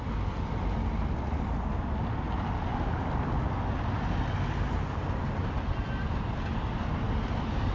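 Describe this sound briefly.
Steady city road traffic, a continuous low rumble and hiss of passing cars and other vehicles.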